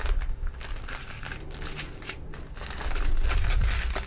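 Small clear plastic bags of diamond-painting drills crinkling and crackling irregularly as they are picked up and handled, with a dull handling rumble about three seconds in.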